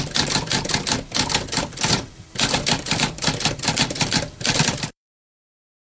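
Typewriter keys being struck in a quick, uneven run of clicks, pausing briefly a little over one and a half seconds in, then stopping about four and a half seconds in.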